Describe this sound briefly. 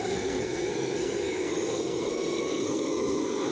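Steady, loud roar of the burner flame under a wide karahi of frying oil.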